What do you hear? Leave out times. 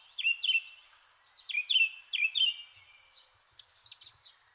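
Nature ambience.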